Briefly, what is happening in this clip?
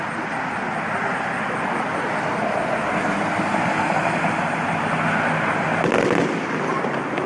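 Outdoor background hubbub.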